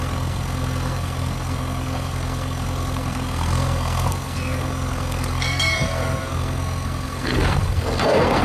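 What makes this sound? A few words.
engine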